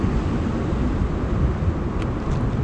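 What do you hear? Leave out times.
Wind buffeting the microphone over the steady wash of surf against the jetty rocks.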